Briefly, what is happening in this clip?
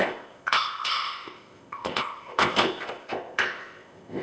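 Ceramic plates being slotted into a stainless-steel dish rack, knocking and clinking against the steel rails and against each other in a string of irregular, sharp clatters.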